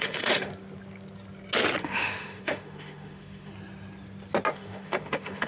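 Sharp clicks and clatters as a mesh bag of blood cockles is handled and hooked onto a motorbike's front wire basket: the shells knock together and against the wire. There are about seven knocks, the loudest about one and a half seconds in, with a faint steady hum underneath.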